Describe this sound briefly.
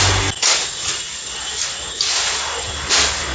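Tall grass being cleared by hand in quick strokes.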